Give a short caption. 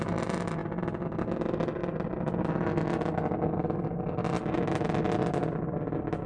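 Distant Atlas V rocket's RD-180 first-stage engine heard from miles away during ascent: a loud, steady rumble weighted toward the low end.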